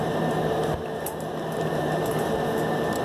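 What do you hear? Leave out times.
Dog biting and mouthing at the bars of a wire crate.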